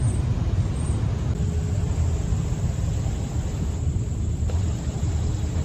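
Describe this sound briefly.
Steady low rumble of motor traffic.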